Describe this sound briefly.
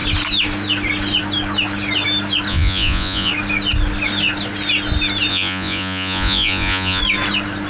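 Chickens clucking and chirping, with many short falling chirps that run without a break over a steady low hum. A few soft knocks are heard now and then.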